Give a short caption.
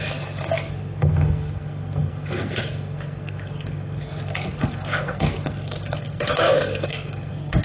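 Metal ladle stirring a thick soup in a ceramic pot, with irregular sharp clinks and knocks against the pot and a few longer scraping strokes.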